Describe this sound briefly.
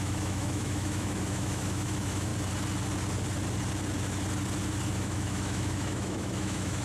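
A boat engine running steadily, a constant low drone, with water rushing past the hull.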